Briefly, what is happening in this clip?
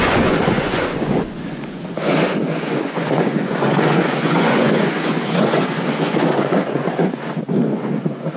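Snowboard scraping and skidding through chopped-up, churned snow in a series of turns, each turn a surge of noise.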